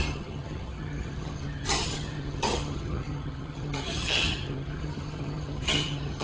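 About five faint knocks and clicks spread over several seconds, the one a little past the middle the loudest, over a low steady hum.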